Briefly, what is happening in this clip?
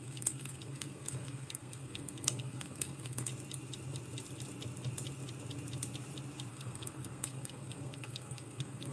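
Burning firewood crackling: irregular sharp pops and snaps over a steady low hum.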